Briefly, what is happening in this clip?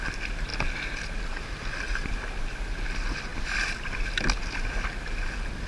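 Sea kayak being paddled: the paddle blades dip and splash with the strokes, and water washes along the hull, over a steady low rumble of wind on the microphone.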